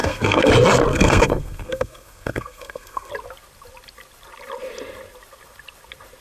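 Underwater through a camera housing: a loud rush of water and bubbles about half a second in, lasting about a second, as a breath-hold diver goes down, then faint scattered clicks and a faint hum.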